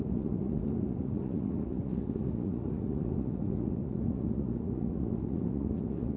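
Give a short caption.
Steady cabin roar of a Boeing 737-300 in the climb, heard inside the cabin from a seat over the wing: its CFM56-3 jet engines and the rush of air along the fuselage.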